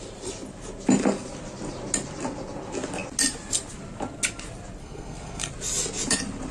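A metal spoon clinking against a glass bowl in a handful of separate sharp clinks, the loudest a double clink about half a second in.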